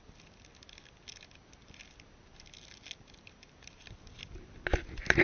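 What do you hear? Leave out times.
Crinkling and rustling of a plastic soft-lure packet being handled over an open plastic tackle box.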